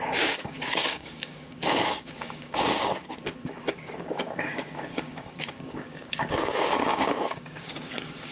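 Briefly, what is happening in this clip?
A person slurping instant cup-ramen noodles and chewing.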